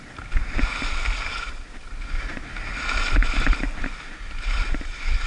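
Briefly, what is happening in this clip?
Skis scraping and swishing over hard, bumpy snow through moguls, in uneven surges with irregular low thumps as they hit the bumps.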